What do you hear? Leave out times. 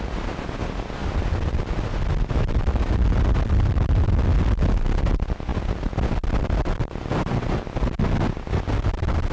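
Loud crackling static hiss, the audio of an analog FPV video receiver with no real sound on its channel, as recorded with the quadcopter's video feed.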